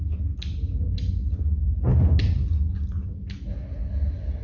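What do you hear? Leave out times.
Close-up chewing of a mouthful of sweet corn kernels: soft wet mouth clicks and squishes over a low rumble.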